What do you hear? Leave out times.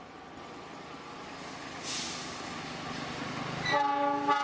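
CC206 diesel-electric locomotive hauling a passenger train approaches and passes, its engine and wheels on the rails building to a steady noise.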